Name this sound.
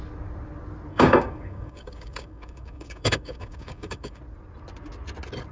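knife on toast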